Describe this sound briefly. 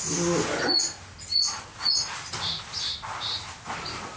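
Small aviary finches calling with short high chirps, over the knocks and clatter of a wooden, wire-meshed frame being handled.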